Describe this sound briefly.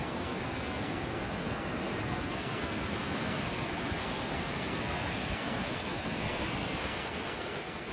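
Steady wash of ocean surf breaking on a sandy beach, mixed with wind buffeting the microphone.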